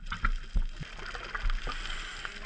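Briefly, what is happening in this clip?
Underwater sound heard through a diver's camera housing.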